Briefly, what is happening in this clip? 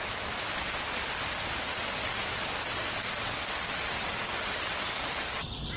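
Steady hiss of rain falling on foliage.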